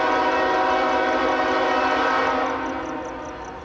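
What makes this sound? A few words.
train horn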